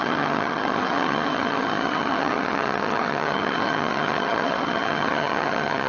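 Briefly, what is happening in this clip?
Steady, loud machinery noise with faint high whines.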